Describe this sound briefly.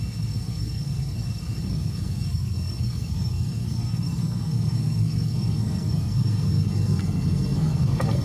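A low, steady rumble that grows slightly louder.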